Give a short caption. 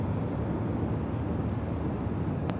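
Deep, steady engine drone of a passing ro-ro cargo ship, a low hum with a noisy wash over it that holds level throughout.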